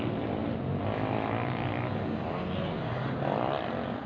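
Several motocross bikes on the dirt track running at race pace, their engines blending into a steady buzzing drone, with one engine revving up about three and a half seconds in.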